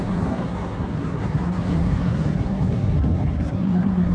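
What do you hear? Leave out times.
Wind and water around a sportfishing boat at sea, over a steady low hum.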